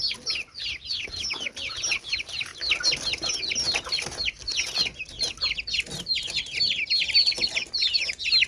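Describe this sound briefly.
Birds chirping rapidly and without pause, high-pitched.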